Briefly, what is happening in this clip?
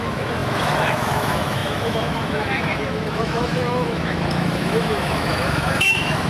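Street traffic with vehicles going by, mixed with the voices of people nearby; a steady, busy roadside din.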